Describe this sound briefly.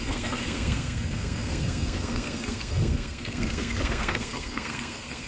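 Ragley Big Al hardtail mountain bike rolling fast down a dirt and gravel trail: tyre noise and wind, with the frame and chain rattling over bumps.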